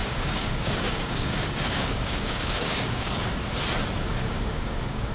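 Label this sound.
plastic bag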